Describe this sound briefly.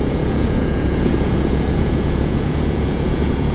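Hero XPulse 200 4V motorcycle's single-cylinder engine running at a steady cruise while riding, with road and wind noise.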